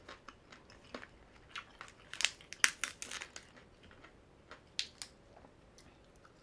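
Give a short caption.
A person chewing crunchy papaya salad close to the microphone, with wet mouth clicks and crisp crunches.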